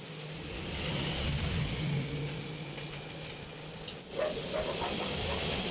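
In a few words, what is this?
vehicle engine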